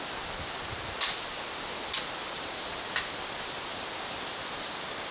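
Sharp slaps of hands catching and striking a drill rifle as it is spun, four of them about a second apart, the second the loudest. Underneath runs a steady outdoor hiss.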